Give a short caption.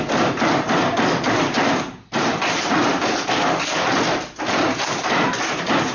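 A class of children drumming their hands on their desks.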